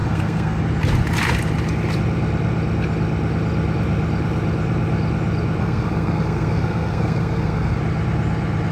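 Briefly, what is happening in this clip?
Bucket truck engine idling steadily, keeping the boom's hydraulics running.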